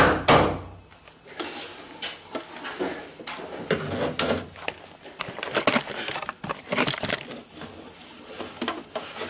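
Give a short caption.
Irregular knocks and bumps, coming in clusters of a few strokes, as a sewer inspection camera's push cable and head are fed along a drain line and strike the pipe.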